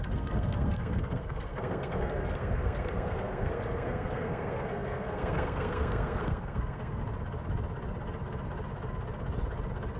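Small fishing boat's engine running steadily: a loud, low rumble.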